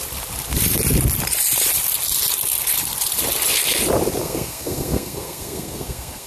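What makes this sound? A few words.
wind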